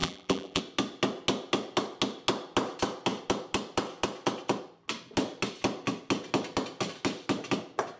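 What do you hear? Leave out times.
Rapid, steady metal-on-metal tapping.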